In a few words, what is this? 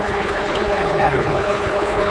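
radiator fan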